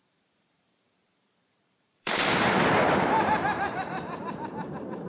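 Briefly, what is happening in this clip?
A binary exploding target (Star Targets, similar to Tannerite) detonating when hit by an AK-47 rifle shot.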